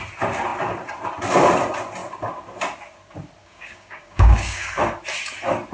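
Frozen food packs going into a freezer, with rustling and small clicks, then the freezer door shut with a heavy thump about four seconds in.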